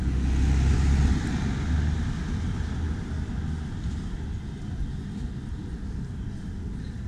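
Street traffic, with a motor vehicle passing close by: its engine rumble and tyre hiss swell to a peak about a second in, then fade back into steady traffic noise.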